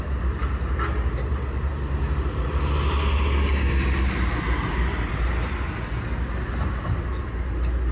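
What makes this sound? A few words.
vehicle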